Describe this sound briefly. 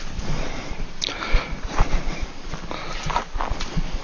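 Footsteps crunching irregularly over dry palm fronds, twigs and cracked dirt, with rustling of dry brush.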